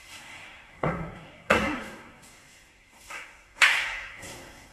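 A few sharp knocks and thuds: three loud ones about a second, a second and three quarters, and nearly four seconds in, each ringing briefly, with a couple of fainter taps between them.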